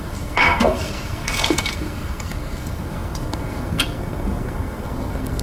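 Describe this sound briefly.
Pour-over coffee being made.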